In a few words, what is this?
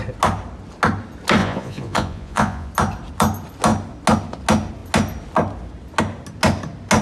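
hammer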